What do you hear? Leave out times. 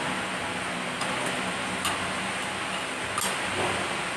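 A metal spoon clinking against a bowl while scooping food: four sharp clinks at uneven intervals.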